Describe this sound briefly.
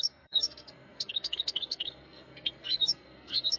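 European goldfinch singing.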